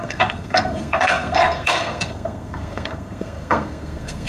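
Steel U-bolt and clamp plate of a hitch lock clinking and scraping as they are fitted by hand around a square steel tube: a quick run of metallic clicks that thins out after about two seconds, with a few single clinks near the end.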